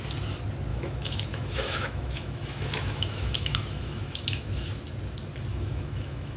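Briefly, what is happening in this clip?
A person chewing a mouthful of a chicken sandwich, with irregular wet mouth clicks and smacks over a steady low hum.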